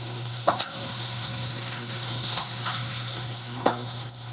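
Rib eye steak sizzling steadily in a hot grill pan straight from the broiler, with a few short metallic clinks of tongs against the pan as the steak is turned over.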